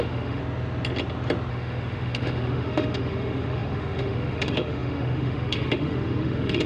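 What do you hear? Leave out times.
A heavy engine idling steadily, with frequent sharp metallic clicks and taps of spanners working the shock absorber's mounting bolts.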